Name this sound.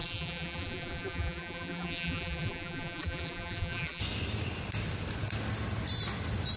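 lighter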